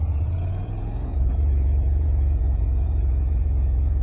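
Honda NC750X motorcycle's parallel-twin engine running with a steady low hum, growing louder about one and a half seconds in.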